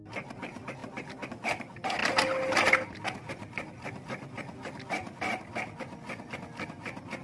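Desktop printer printing a sheet: a steady run of rapid mechanical clicks and whirring as the print head moves and the paper advances. It gets louder for about a second, with a held hum, around two seconds in.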